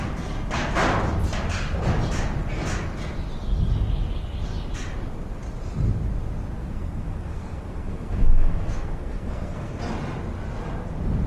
Ilciukai, Lithuania, in abandoned mill
old abandoned watermill. wind plays with the collapsing roof construction